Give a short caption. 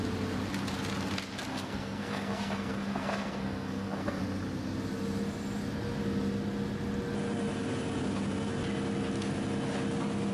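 Demolition excavator's diesel engine running steadily, with crunching and cracking of broken timber and masonry as the grab works the rubble.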